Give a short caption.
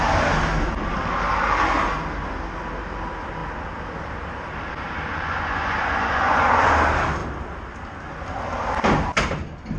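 Highway traffic rushing past in several swells over a steady low engine hum.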